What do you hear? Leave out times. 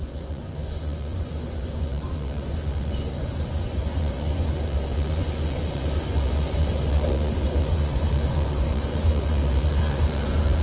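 Sanyo Shinkansen bullet train running at speed through a tunnel, heard from inside.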